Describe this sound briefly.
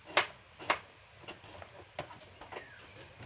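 A kitchen knife chops bamboo shoots (labong) on a plastic cutting board.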